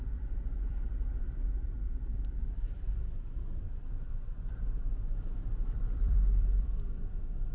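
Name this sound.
vehicle rumble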